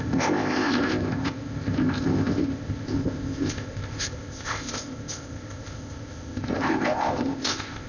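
A plastic Transformers toy car being handled and turned over on a wooden tabletop: irregular rubbing and scraping with small plastic clicks, in a few bursts separated by quieter stretches.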